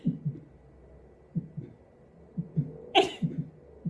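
A woman's stifled laughter: a run of short, low nasal snorts and breathy puffs, with one louder, sharp snort-like burst about three seconds in.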